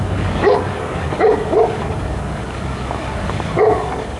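A dog barking four times: one bark, then a quick pair, then one more after a pause of about two seconds, over a steady low background hum.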